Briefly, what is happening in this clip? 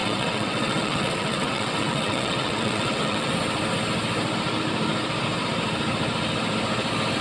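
Diesel engine of a Lovol backhoe loader running steadily while it works its hydraulics to climb down off a dump truck.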